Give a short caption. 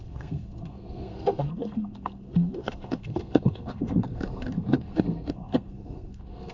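Irregular knocks and clatter aboard a small fishing boat, over steady background noise.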